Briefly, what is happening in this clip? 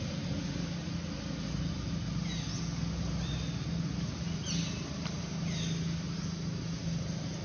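Steady low engine-like rumble.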